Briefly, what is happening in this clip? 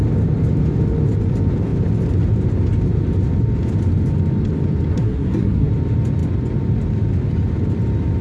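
Jet airliner landing, heard from inside the cabin: steady engine and airflow noise with a faint steady whine.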